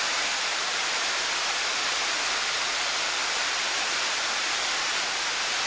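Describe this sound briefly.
Water pouring over a low weir into a churning pool: a steady, unbroken rush of white water.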